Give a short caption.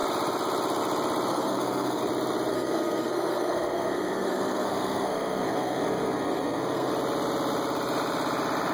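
Cross-roll pipe straightener running: a steady mechanical drone from its drive and rolls, with a low, even hum under it.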